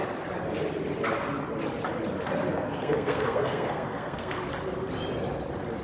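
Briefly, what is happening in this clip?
Table tennis ball bouncing in scattered single sharp clicks.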